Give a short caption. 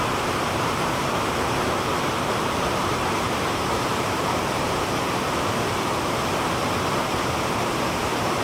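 Waterfall pouring over a rock ledge into a plunge pool: a steady, unbroken rush of falling water.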